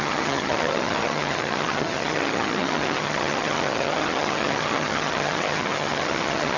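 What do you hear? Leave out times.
Small waterfall cascading over rocks, a steady rushing of water with no break.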